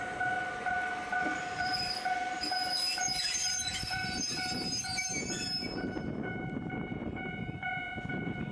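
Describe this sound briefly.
Japanese level-crossing warning bell ringing in a steady, regular pulse while an Ichibata Electric Railway electric train rolls slowly past, its wheels rumbling on the rails.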